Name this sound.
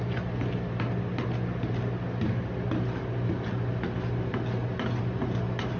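spatula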